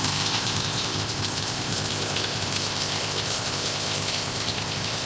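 Battered chicken strips deep-frying in a turkey-fryer pot of oil at about 375°F: a steady sizzle of oil bubbling around the freshly added batch.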